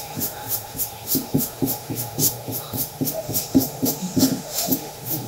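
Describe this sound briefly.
Small paintbrush brushing black paint onto a rock.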